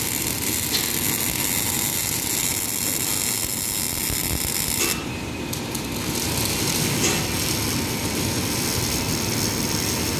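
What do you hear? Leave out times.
Electric arc welding on steel plate: the arc crackles and sizzles steadily, with a dense run of fine pops.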